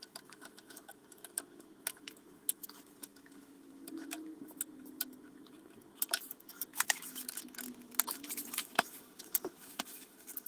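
Scattered sharp clicks and light rattles of cable ties being handled and trimmed on a kids' bike frame, with a few louder snaps in the middle. The sound cuts off abruptly about a second before the end.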